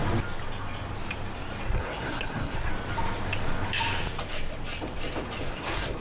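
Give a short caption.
Transmission oil dripping and trickling from the exposed automatic-transmission valve body with its pan removed.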